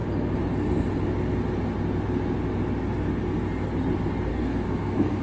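Diesel railcar of the Ametsuchi tourist train (a converted KiHa 47) approaching from a distance: a steady low rumble that holds an even level.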